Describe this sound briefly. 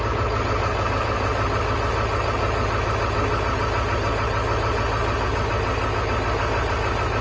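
Ford 7.3-litre Power Stroke V8 turbo-diesel idling steadily after a remote cold start at 9 °F, on 5W-40 oil.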